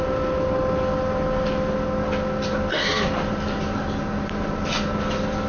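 Heuliez GX 327 city bus idling while standing, a steady engine hum with a constant tone. About two and a half seconds in comes one short, sharp burst of noise.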